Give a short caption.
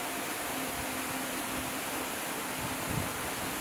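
A steady, even rushing noise like falling water.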